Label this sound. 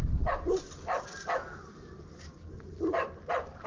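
dog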